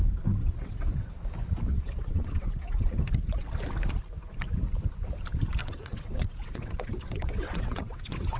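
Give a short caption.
A fibreglass fishing boat running through waves: a heavy low rumble of wind and water on the microphone, broken by irregular knocks and splashes, over a steady high hiss.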